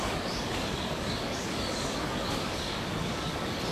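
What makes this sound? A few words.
bird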